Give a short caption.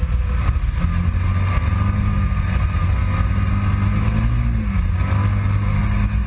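Kawasaki Teryx side-by-side's V-twin engine heard from onboard, pulling under load through sand dunes, its pitch rising and falling with the throttle. A steady rush of wind noise runs over it.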